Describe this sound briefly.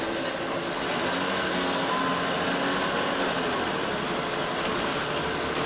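Cabin noise of a Volvo B10BLE single-deck bus under way: steady engine drone and road noise.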